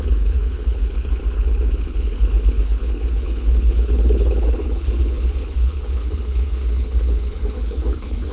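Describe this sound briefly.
Original Prusa i3 MK3S 3D printer printing: the stepper motors driving the X and Y axes buzz and whir with shifting tones as the print head and bed move, over a steady low hum.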